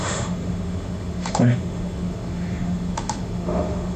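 Computer mouse button clicks: a few single sharp clicks spread out, with two in quick succession a little past three seconds in.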